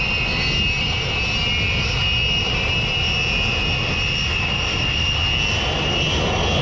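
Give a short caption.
Boeing 707 jet engines spooling up for takeoff.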